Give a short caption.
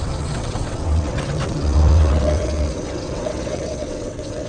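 Handheld gas torch hissing steadily as its flame burns the soft bark on a wooden vessel.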